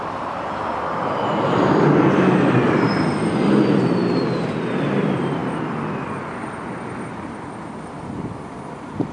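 A vehicle passing by. A rumble swells to its loudest about one and a half to three and a half seconds in and then fades, while a faint high whine falls in pitch as it moves away.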